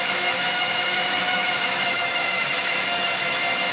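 Homemade motor-driven star-rolling tumbler running steadily, its orange bucket spinning with lead-shot cores and star composition tumbling inside; a constant hum with a steady high whine.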